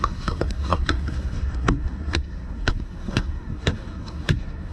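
A sharp rock striking a tin can of corn to punch it open: light taps at first, then from about one and a half seconds in seven hard, sharp knocks, about two a second.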